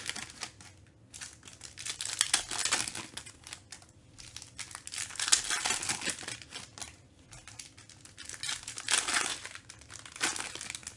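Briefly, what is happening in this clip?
Foil wrappers of Panini Select basketball card packs crinkling and tearing open in repeated irregular bursts, with the cards inside being slid and flicked against each other as they are gone through.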